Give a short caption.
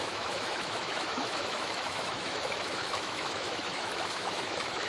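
Small creek rushing and babbling steadily, an even, unbroken splash of flowing water.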